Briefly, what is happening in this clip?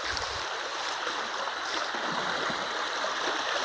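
Tall dry grass and weeds rustling and swishing against legs and the phone while walking through dense vegetation, with a few sharp crackles of stems snapping or brushing.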